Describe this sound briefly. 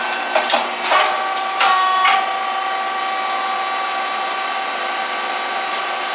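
Puffed rice cake machine running.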